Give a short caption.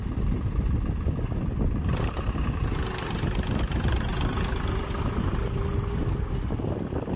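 Deutz-Fahr Agrolux 50 tractor's diesel engine running under load while pulling a disc plough through dry soil.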